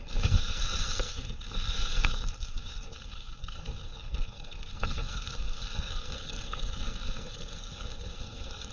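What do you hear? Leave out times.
Ski edges carving turns on a hard-packed slope.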